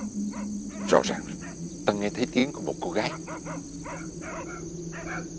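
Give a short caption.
Dogs barking in short bursts over a steady chorus of crickets, with a low, steady hum beneath.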